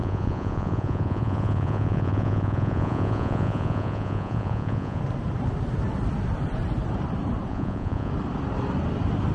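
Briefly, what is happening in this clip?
Road traffic heard from a moving vehicle: a steady rumble of engines and tyres.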